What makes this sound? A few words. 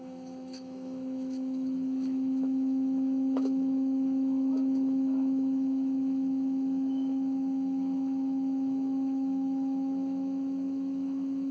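tone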